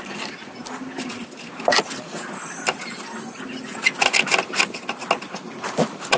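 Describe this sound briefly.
Irregular small metallic clicks and taps of a screwdriver working the screw terminals of a subwoofer plate amplifier as the power wires are fitted and tightened.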